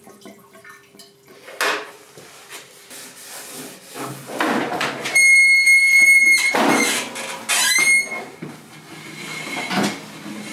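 Attempts to kick-start a 50cc Vespa PK50 XL scooter after a decade off the road: clunks and knocks from the kick-start, and a loud high squeal about five and a half seconds in, held for about a second, with a shorter wavering squeal about two seconds later.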